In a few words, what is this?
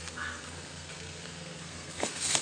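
animal call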